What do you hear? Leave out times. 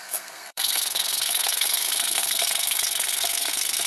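Hand saws cutting through a maple plank.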